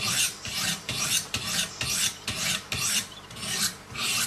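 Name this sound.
knife sharpener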